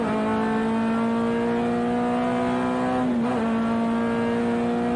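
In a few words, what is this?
car engine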